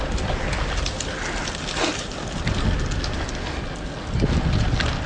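Wind rushing over the microphone of a bicycle going fast downhill, with scattered clicks and knocks from the bike. The wind gets louder for about the last second.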